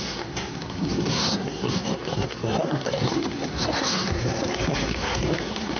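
A pug mother licking and nuzzling her newborn puppies: wet, crackly licking and sniffing sounds, with a few short wavering squeaks from the puppies about two and a half to three and a half seconds in, over a faint steady low hum.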